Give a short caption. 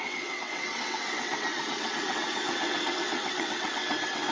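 Crown cut-off saw motor running free with a high whine over the steady running of a belt-driven generator rig.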